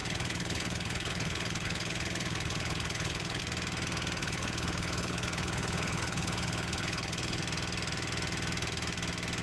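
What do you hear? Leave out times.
Small wooden boat's engine running steadily under way, a continuous low drone.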